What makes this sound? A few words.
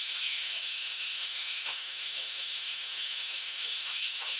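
food mixing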